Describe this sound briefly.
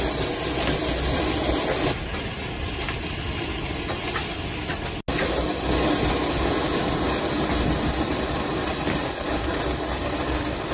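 Sparkler stick burning with a steady fizzing hiss and a few faint crackles.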